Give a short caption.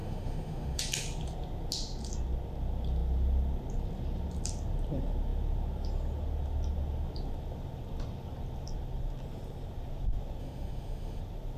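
The shell of a boiled giant mantis shrimp cracking and crunching as it is broken apart by hand.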